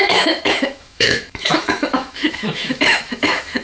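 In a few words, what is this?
cough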